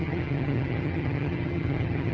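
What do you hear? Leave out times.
Room tone: a steady low hum under an even background hiss, with no distinct events.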